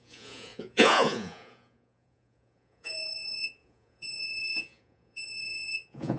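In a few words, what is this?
heat press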